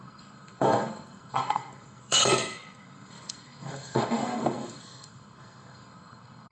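Kitchenware being handled on a counter: four separate clattering knocks, the loudest about two and a half seconds in with a short metallic ring, as a stainless-steel canister is set down. A longer, softer clatter follows a little after four seconds.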